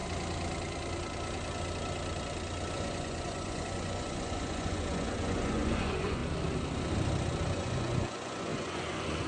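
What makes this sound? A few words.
car engine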